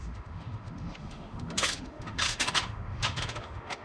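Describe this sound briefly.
Scattered light metallic clicks and short scrapes from hand work on a dirt bike's rear brake pedal as it is taken off.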